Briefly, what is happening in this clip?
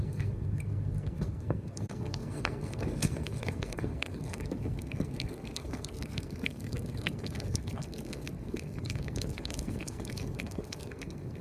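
Cats licking paste from a squeeze-tube treat held out by hand: faint, quick, irregular wet smacking and clicking of tongues.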